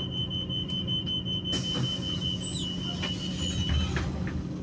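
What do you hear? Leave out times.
Mercedes-Benz Conecto O345 G articulated city bus idling with a steady low diesel hum.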